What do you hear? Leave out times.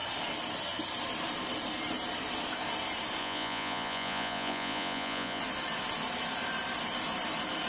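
Sawmill band saw running and ripping a timber plank lengthwise: a loud, steady mechanical noise with a constant high hiss. A lower hum drops out and returns several times as the cut goes on.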